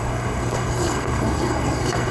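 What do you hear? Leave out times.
Metal utensils clicking against a small bowl during eating.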